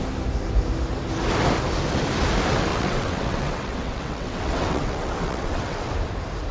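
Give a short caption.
Heavy ocean surf crashing against rocky sea cliffs: a continuous rush of churning water.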